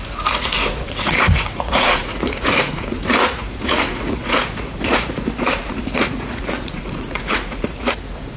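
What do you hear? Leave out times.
Crunching and chewing of a fried, breadcrumb-coated mozzarella cheese corn dog.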